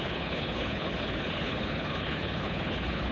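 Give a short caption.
Traffic jam noise heard from inside a car: engines idling and running steadily.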